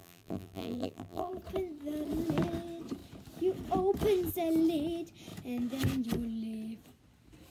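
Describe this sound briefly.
A child's voice humming and murmuring without clear words, with a few knocks and rustles from the flaps of a cardboard box being opened.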